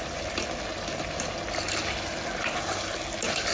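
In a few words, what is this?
spoon stirring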